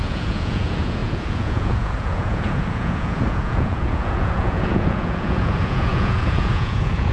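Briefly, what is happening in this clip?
Wind buffeting the microphone of a camera on a moving bicycle, over steady city traffic noise from cars and a bus alongside.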